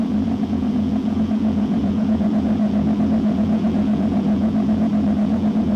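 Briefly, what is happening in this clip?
Blimp's propeller engines running up to takeoff power, heard inside the gondola.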